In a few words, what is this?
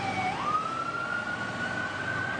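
siren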